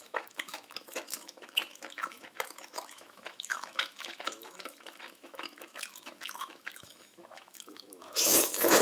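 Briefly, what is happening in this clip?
Close-miked eating of rabokki: wet chewing and mouth noises over ramen noodles and rice cakes in sauce.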